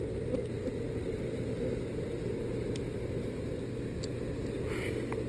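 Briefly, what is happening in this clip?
Steady low rumble of fast river water flowing out below a hydroelectric dam, with a few faint ticks.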